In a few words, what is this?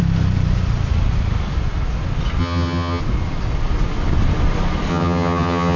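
freight train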